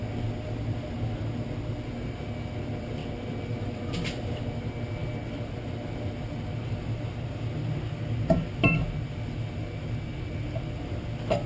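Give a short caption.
Steady low hum under light rustling and faint clicks as a new brake rotor is wiped and handled.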